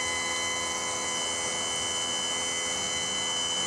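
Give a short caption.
Electric power-trim pump of an OMC King Cobra sterndrive running as it tilts the drive up, a steady whine.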